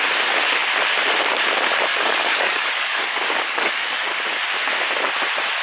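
Sea water washing and fizzing among volcanic rocks: a steady hiss dotted with many small crackling splashes.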